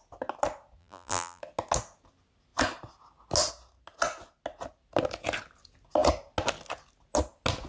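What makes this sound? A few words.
slime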